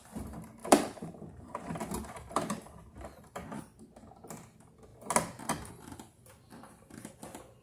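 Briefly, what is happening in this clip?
Irregular small clicks, taps and scrapes of stiff electrical wires being bent and pushed into a plastic wall box.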